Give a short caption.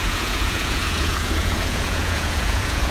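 Steady rushing of a large waterfall pouring into a natural pool, with a low rumble that swells and fades underneath.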